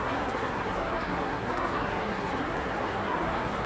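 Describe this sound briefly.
Steady rushing noise of water.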